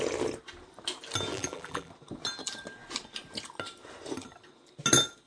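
Spoons clinking and scraping against plates and soup bowls while people eat, with short ringing clinks and a brief sip of soup at the start; a louder clink comes about four and a half seconds in.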